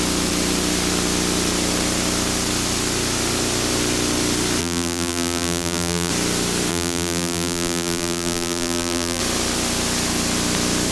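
Steady hum and hiss with several constant low tones and no changes or events.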